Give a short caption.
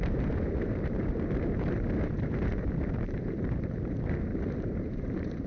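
Mountain bike rattling down a loose, rocky trail: tyres crunching over gravel and stones, with a dense run of clattering knocks and wind rushing over the microphone.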